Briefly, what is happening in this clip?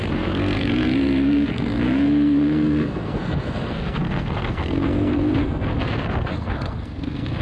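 KTM 450 dirt bike's single-cylinder four-stroke engine being ridden hard.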